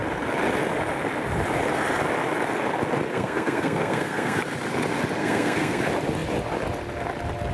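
Steady loud rushing of wind buffeting the microphone during a fat-bike ride, mixed with the rolling noise of the bike on the trail.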